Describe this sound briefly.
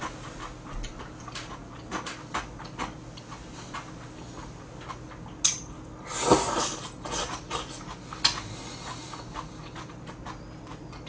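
A person eating close to the microphone.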